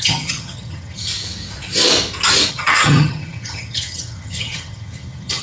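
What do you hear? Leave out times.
People eating with their bare hands: soft scraping and clicking of fingers working rice and fish on plates, with chewing, in a few short separate sounds.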